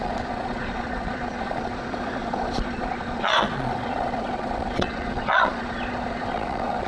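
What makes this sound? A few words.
dog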